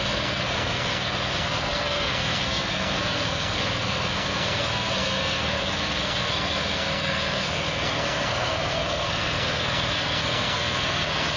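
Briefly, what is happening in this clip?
Heavy truck's diesel engine running steadily at an even pitch and loudness, with no revving up or down.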